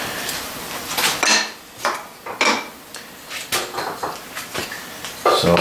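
Small wooden hive-frame bars being handled and set down on a saw sled: a few light clacks of wood on wood, the sharpest about one and a half seconds in and another near three seconds, with fainter taps after.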